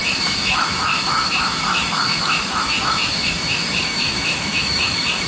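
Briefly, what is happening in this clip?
Night chorus of frogs and insects.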